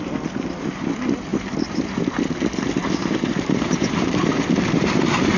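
Hoofbeats of a Norwegian coldblood trotter and the rumble of its sulky on the dirt track, a dense patter that grows steadily louder as the horse approaches.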